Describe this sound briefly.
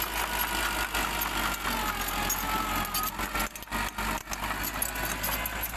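Mini bulldozer's diesel engine running steadily with a low rumble while it pushes soil.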